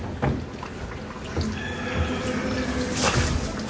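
Descaler being poured from a plastic bottle into the stainless-steel base of a Bosch dishwasher tub, with a brief knock about three seconds in.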